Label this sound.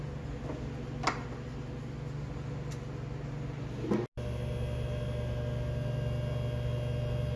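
car lift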